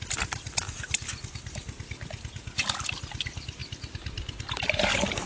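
Wet mud squelching and water splashing as a hand digs and gropes inside a flooded fish burrow, with scattered sharp wet clicks and a louder sloshing burst near the end, over a low steady rumble.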